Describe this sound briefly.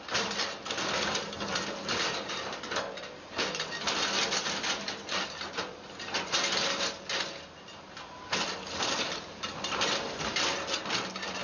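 Caterpillar 320C hydraulic excavator digging into a rocky slope: the toothed bucket scrapes and crunches through broken rock and gravel, with stones clattering, over the steady hum of the running engine.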